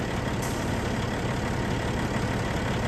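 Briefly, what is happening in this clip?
Tipper truck's engine running at idle while driving the hydraulic pump through a pressure test.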